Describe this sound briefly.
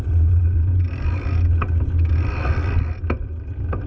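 Steady low rumble of wind buffeting the microphone and tyre and road vibration from a GoPro riding along on a bicycle over cracked asphalt. A higher-pitched noise comes and goes in stretches.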